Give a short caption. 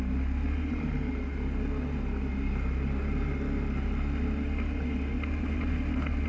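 Polaris ATV engine running steadily under way, its pitch wavering slightly up and down.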